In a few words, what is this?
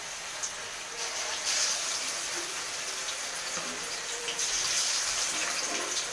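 frying oil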